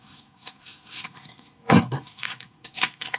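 Trading cards being handled and shuffled by hand: soft rustles and small clicks of card stock, with one louder tap a little over halfway through.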